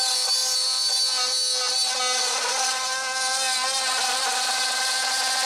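Cordless Dremel rotary tool running steadily with a high whine, its pitch wavering slightly as it drills a hole into a plastic model kit.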